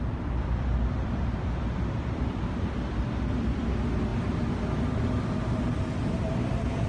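Seoul Subway Line 4 electric commuter trains pulling out of the station: a steady rumble of wheels on rails, with a traction-motor whine that rises slowly in pitch from about halfway through as the train accelerates.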